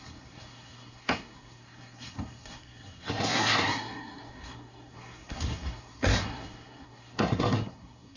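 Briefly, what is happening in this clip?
Oven door opened and an aluminium foil pan of baked ziti pulled out of the oven and set down: a series of clunks, knocks and short metal scrapes.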